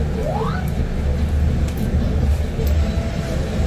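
Steady low background rumble, with a few faint clicks and a brief faint rising tone about half a second in.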